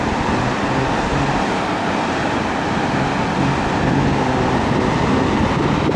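Wind rushing over the camera microphone high up on a parasail, a steady rush that turns gustier and buffets the microphone near the end.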